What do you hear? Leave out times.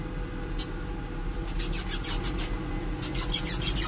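Landini Rex tractor's diesel engine running under load on the road, heard from inside the cab.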